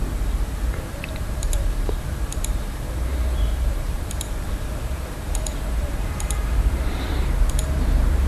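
Computer mouse clicking about six times, each click a quick double tick, over a low steady hum.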